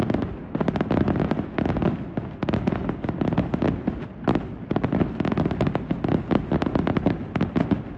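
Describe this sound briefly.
Aerial fireworks display.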